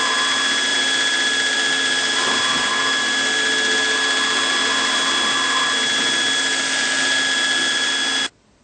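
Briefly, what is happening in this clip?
Workshop machinery running: a steady low hum with scattered clicks and knocks.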